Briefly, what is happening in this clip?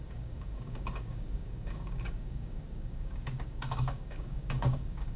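Computer keyboard being typed on in irregular runs of key clicks.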